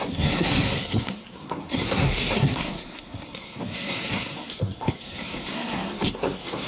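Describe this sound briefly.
Irregular rustling with scattered knocks and thumps, the noise of objects being handled and moved about.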